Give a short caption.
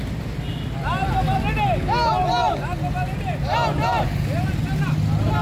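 A group of men shouting protest slogans in repeated short calls, over the steady low hum of vehicle engines on the road.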